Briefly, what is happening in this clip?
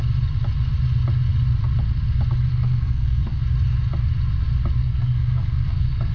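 A freight train of covered phosphate hopper cars rolling past at steady speed: a continuous low rumble.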